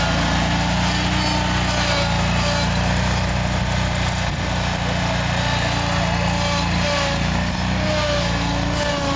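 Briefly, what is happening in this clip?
Lawnmower engine running steadily, with people's voices chattering over it.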